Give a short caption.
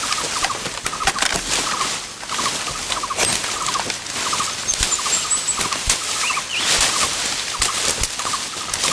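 Jungle ambience: an animal call pulsing rapidly and continuously at a mid pitch, with the crackle of dry leaves and twigs under creeping footsteps and a few brief high bird chirps.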